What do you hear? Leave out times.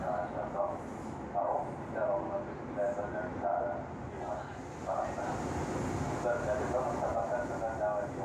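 Seoul Subway Line 2 electric train running at speed, its steady running noise heard from inside the car. Voices talking in the carriage run all through it.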